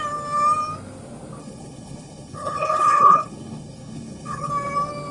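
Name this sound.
cat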